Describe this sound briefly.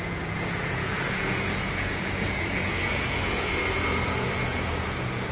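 Road traffic noise: vehicles running past.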